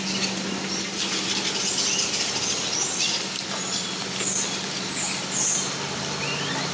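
A small bird chirping: short, high chirps about once a second, over a steady low hum.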